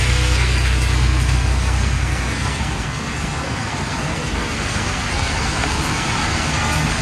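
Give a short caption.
Rainy city street ambience: a steady hiss of rain and wet road.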